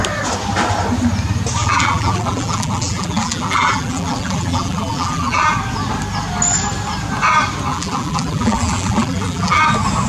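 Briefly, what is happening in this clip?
Poultry calling.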